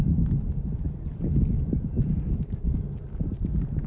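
Wind buffeting the microphone: irregular low rumbling and thumping gusts.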